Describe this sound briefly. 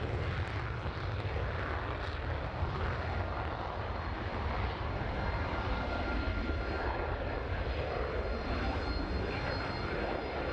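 Twin General Electric F404 turbofans of a pair of F/A-18C Hornets making loud, continuous jet noise with a deep rumble.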